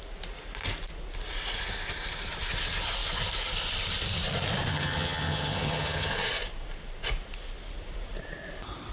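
Multitool knife blade slitting packing tape along a cardboard box seam: a scratchy rasp lasting several seconds that swells in the middle, with a sharp click just before it and a few metallic clicks near the end.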